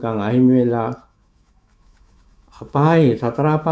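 Speech only: a monk preaching a sermon in Sinhala, with a pause of about a second and a half midway.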